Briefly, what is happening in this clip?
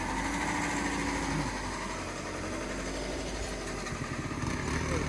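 Motorcycle engine running while riding, its pitch rising and falling slowly.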